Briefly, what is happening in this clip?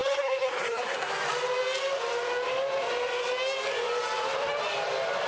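Several 2009 Formula One cars' 2.4-litre V8 engines revving hard as they pass. Their notes overlap, each pitch climbing and dropping as the cars shift gear and brake for and power out of the corners.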